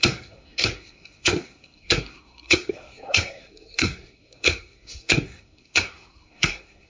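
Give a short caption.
Wooden pestle pounding fried peanuts and chilies in a mortar, crushing them for peanut sauce.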